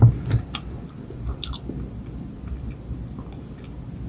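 A person eating mint chocolate ice cream close to the microphone: two knocks at the very start, then soft mouth clicks and smacks while chewing and swallowing.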